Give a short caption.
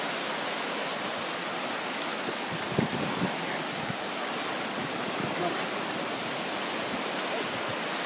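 Fast glacial river running over rapids: a steady rush of water.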